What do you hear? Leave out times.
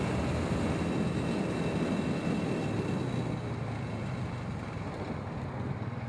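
Four-wheeler (ATV) engine running steadily at riding speed, with a dense low rumble from travelling across lake ice.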